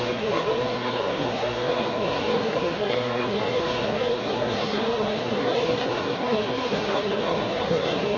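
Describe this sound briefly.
Dayton horizontal metal-cutting bandsaw running steadily, a constant hum of the motor and blade drive with a few faint ticks.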